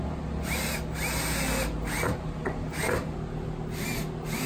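Cordless drill driving big wood screws into plywood and 2x6 lumber in a series of short stop-start bursts, its motor whine climbing in pitch as each burst spins up.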